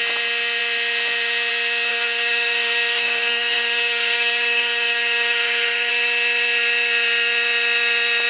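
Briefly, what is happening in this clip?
Hardwood Mills GT40 portable bandsaw mill running as its blade cuts lengthwise through a large shining gum (Eucalyptus nitens) hardwood log, almost the log's full width.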